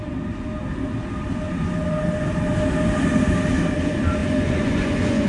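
Renfe class 253 electric locomotive (a Bombardier TRAXX) hauling a freight train past, growing louder as it approaches and goes by, with a steady whine that stops near the end.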